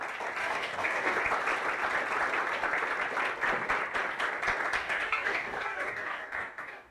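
Audience applauding, a dense clatter of many hands clapping that begins at once and dies away about six and a half seconds in.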